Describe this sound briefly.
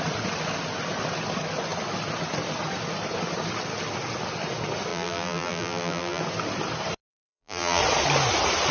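Steady rush of flowing stream water, an even wash of noise with no distinct events.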